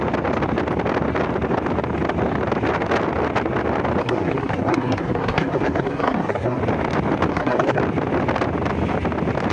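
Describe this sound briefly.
Steady wind rush on the microphone mixed with road and engine noise from a moving vehicle travelling at speed.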